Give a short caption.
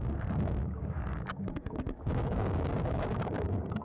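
A scuba diver's regulator breathing cycle heard through an underwater camera housing.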